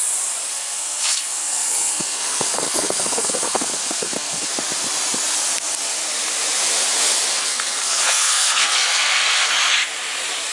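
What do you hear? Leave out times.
Electrolux Ultra Silencer Green ZUSG3000 canister vacuum cleaner running, a steady rushing hiss of suction and motor.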